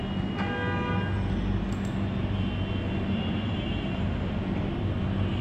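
Steady low background hum over noise, with a short pitched toot about half a second in.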